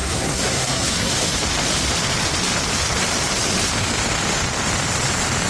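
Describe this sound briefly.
Loud, steady rushing of wind buffeting the microphone.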